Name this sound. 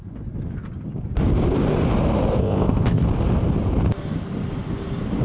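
wind, excavator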